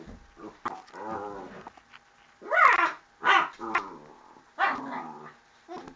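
Dog growling and giving several short barks, the loudest about two and a half seconds in.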